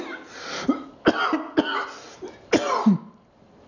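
A man coughing and spluttering in about four bursts over the first three seconds, reacting to the smell of a dog's fart.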